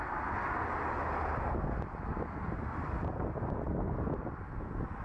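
Jet airliner on short final: a steady rush of its engines, easing a little about two seconds in, over a low rumble of gusting wind on the microphone.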